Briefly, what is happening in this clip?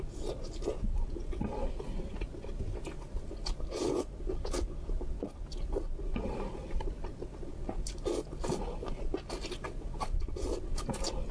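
Close-miked eating: glass noodles slurped from a bowl of broth, with wet chewing and mouth clicks in between.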